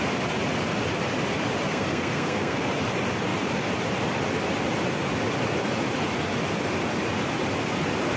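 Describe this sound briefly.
Rain-swollen water cascading down over rock slabs and boulders: a steady, unbroken rush of white water.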